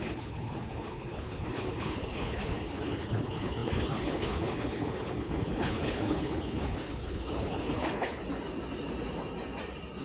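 New York City subway J train pulling out of an underground station, wheels clacking over the rail joints. The sound is steady and loud, then fades from about nine and a half seconds in as the last car leaves down the tunnel.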